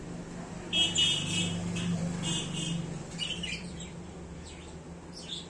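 Budgerigar calling: a run of rapid, harsh chirps starting about half a second in, then a few scattered shorter chirps.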